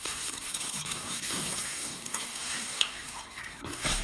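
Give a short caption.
Wet, sticky crackling and squelching of a sauce-covered spiny seafood being handled and pulled apart in plastic-gloved hands, with many small sharp clicks and snaps throughout.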